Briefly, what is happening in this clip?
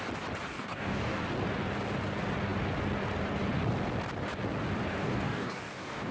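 Wind rushing over the microphone of a motorcycle at highway speed, about 85 on the speedometer, with a steady engine hum underneath. The rush swells and dips slightly but never stops.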